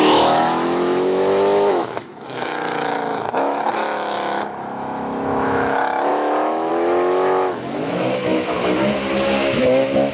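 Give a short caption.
Mercedes-Benz C63 AMG's naturally aspirated 6.2-litre V8 revving hard and accelerating away in several passes, its pitch climbing and dropping back with each burst and gear change.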